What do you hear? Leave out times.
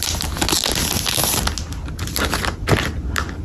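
Packaging being crinkled and torn by hand.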